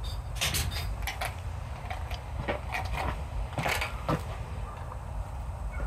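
Rottweiler puppy gnawing a bone: irregular, sharp clicks and cracks of teeth on bone, a few close together about a second in, the loudest near four seconds in.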